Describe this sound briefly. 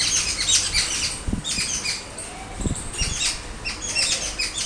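Small birds chirping busily in many short, high chirps.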